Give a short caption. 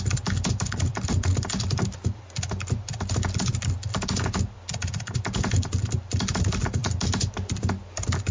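Keyboard typing: rapid runs of clicking keystrokes with a few brief pauses between runs.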